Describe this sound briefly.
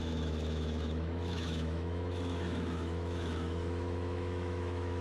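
Ventrac compact tractor engine running hard to drive the KC220 stump grinder, its pitch sagging briefly several times as the cutter wheel takes load.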